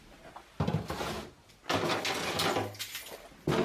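Rummaging through kitchen storage: three bursts of scraping and knocking as containers and items are shifted about, the middle one the longest.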